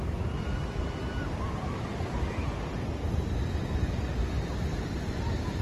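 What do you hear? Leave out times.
Steady outdoor rushing noise.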